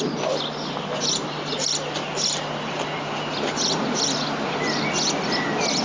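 Small songbirds chirping: many short, high chirps, roughly one or two a second, with a few soft gliding notes about four and a half seconds in.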